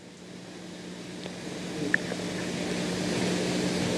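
Background hiss of room tone slowly swelling louder, over a steady low electrical hum, with one faint click about two seconds in.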